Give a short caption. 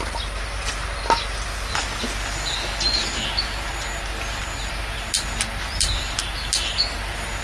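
Split firewood knocking a couple of times as it is stacked on a fire pit.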